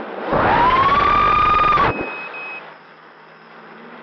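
ZMX Fusions 2206 2300kV brushless motors of an FPV racing quadcopter, spinning DAL 5040 three-blade props, spool up about half a second in to a loud high-pitched whine. The whine holds a steady pitch, then cuts off suddenly about two seconds in, leaving a quieter low hum.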